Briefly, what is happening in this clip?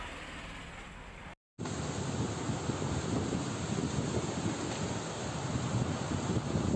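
Gusty storm wind blowing against the microphone.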